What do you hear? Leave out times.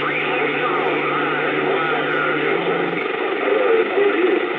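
Uniden Bearcat CB radio receiving on channel 28: static with weak, garbled voices talking over one another.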